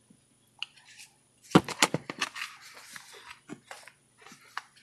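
Stiff art cards and their cardboard box being handled as the cards go back into the box: a cluster of sharp clicks and rustling about two seconds in, then scattered lighter ticks and sliding.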